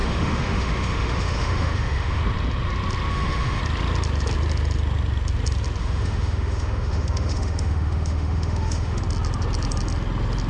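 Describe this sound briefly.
A vehicle being driven along a road: a steady low rumble with a thin, wavering engine whine, and frequent small rattles and clicks throughout.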